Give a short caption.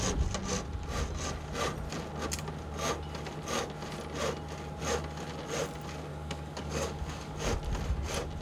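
Low steady engine hum, as of a harbour boat's motor.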